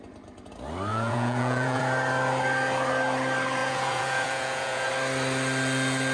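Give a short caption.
Leaf blower running steadily.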